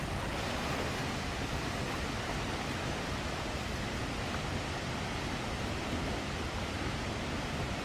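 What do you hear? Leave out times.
Steady, even rush of falling water from a waterfall, loud and unbroken.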